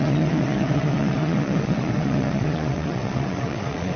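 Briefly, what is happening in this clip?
Jet noise from USAF Thunderbirds F-16 Fighting Falcons flying a display.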